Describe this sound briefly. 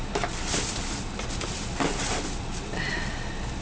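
Items and packaging being handled: soft rustling with a few light clicks and knocks.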